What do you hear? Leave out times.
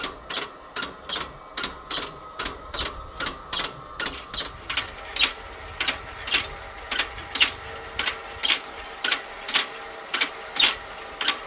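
FarmDroid FD20 solar-electric field robot driving slowly through the crop rows.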